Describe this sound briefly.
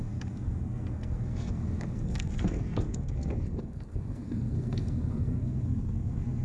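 Outboard boat motor idling with a steady low hum.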